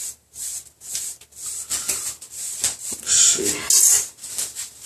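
Short, soft swishing strokes through close-cropped waved hair, about two a second. A louder rustle comes about three and a half seconds in.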